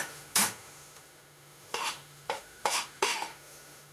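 Margarine being scraped out of a plastic kitchen-scale pan with a utensil: about six short scrapes and knocks, spaced irregularly.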